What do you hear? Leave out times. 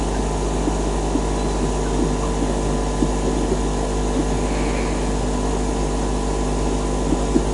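Steady hum of aquarium equipment, holding several constant tones, with a few faint ticks now and then.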